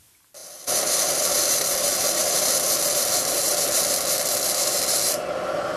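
Gasless flux-core arc welding with Lincoln flux-core wire at about 110 amps on 11-gauge steel: a steady, even arc noise that starts about a second in. A little past five seconds its high hiss drops away suddenly while a duller steady noise carries on.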